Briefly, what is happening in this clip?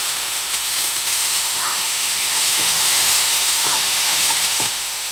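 A wooden spatula stirs whole spices in a little oil in a wok, making scattered light taps and clicks.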